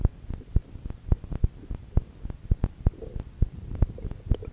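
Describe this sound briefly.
Underwater sound heard through a camera housing.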